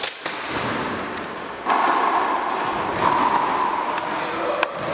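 Small quadcopter knocking onto a hardwood gym floor: a few sharp knocks, the first near the start, and a steady rushing noise from about two seconds in.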